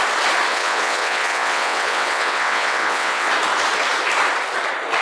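Audience applauding steadily, many hands clapping in a dense, even patter.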